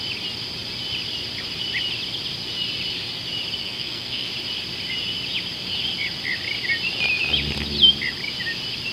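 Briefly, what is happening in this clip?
Dusk chorus in African bush.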